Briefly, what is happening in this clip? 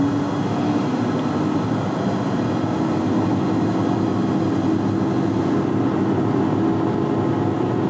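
Diesel railcar running along the line, heard from inside the passenger cabin.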